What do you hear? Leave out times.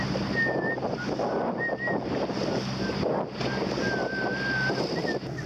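Wind buffeting the microphone and water rushing past a boat underway on choppy sea, over a steady low hum.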